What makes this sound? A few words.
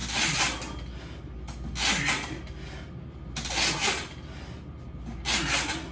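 breathing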